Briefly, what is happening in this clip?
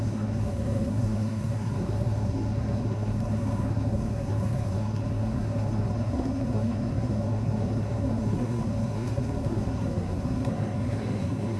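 John Deere 5830 self-propelled forage harvester running steadily, heard from inside its cab: an even low drone with a steady hum on top.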